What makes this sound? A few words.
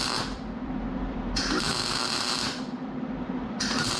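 welder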